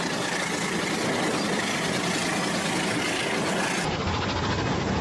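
Battery-powered toy trains running on plastic track, a rattling motor hum that grows steadily louder as they approach.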